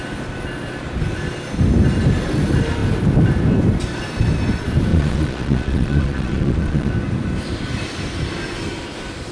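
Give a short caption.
Slow-rolling freight car wheels squealing steadily in high tones.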